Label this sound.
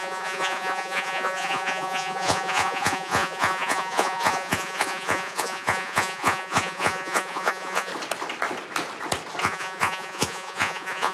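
applause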